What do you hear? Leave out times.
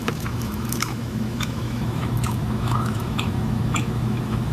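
Close-up chewing and biting of turkey bacon, with scattered small sharp clicks and crunches, over a faint steady low hum.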